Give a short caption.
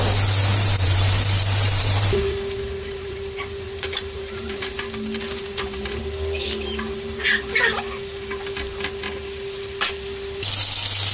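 Battered chicken pieces deep-frying in hot oil, a steady sizzle.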